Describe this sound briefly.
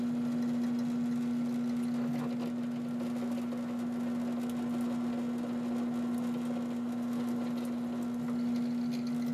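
Benchtop drill press motor running with a steady hum while the bit is fed down to drill a small tap hole for a 6-32 set screw in a metal part.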